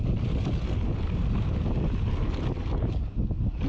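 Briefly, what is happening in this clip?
Wind buffeting the microphone of a mountain bike rider's action camera on a dirt trail descent, over the steady rumble of the tyres and frequent clattering knocks as the bike rattles over the bumps.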